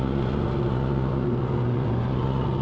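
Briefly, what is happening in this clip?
Snapper Pro mower's engine running steadily at an even speed, with a constant hum that barely changes pitch.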